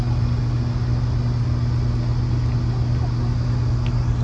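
Steady low mechanical hum, unchanging throughout, with a few faint clicks near the end.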